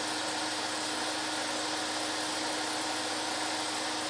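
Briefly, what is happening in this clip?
Home-movie film projector running: a steady motor whir with a constant hum that does not change.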